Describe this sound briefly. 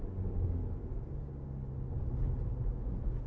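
A 2023 Toyota RAV4 driving, with a steady engine and road rumble.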